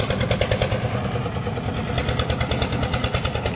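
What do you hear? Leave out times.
Engine of a lift concrete mixer running steadily with a fast, even firing beat.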